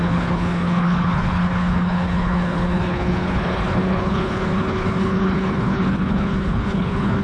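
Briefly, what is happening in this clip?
Carbureted Yamaha YZF-R1 inline-four engine running under way at steady mid revs, its pitch rising and falling gently several times as the throttle is eased on and off.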